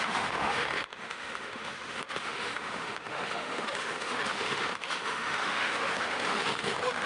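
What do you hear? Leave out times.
Ice hockey skate blades scraping and carving across an outdoor rink, with hockey sticks knocking the puck now and then and players' shouts.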